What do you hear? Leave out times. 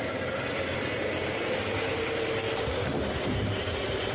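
Miniature model train running on its track: the CC201 locomotive's motor and the container wagons' wheels.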